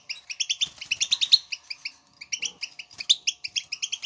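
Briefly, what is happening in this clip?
European goldfinch chatter: a dense run of rapid, high twittering calls with only short breaks, the contact twitter goldfinches use to call to each other, which sets caged goldfinches singing.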